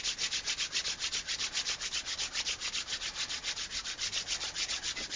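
Two palms rubbed together fast, a dry brushing sound at an even rate of about eight strokes a second.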